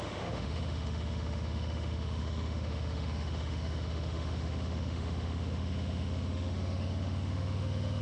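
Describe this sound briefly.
Touring motorcycle engine running steadily at road speed, heard from a camera mounted on the bike.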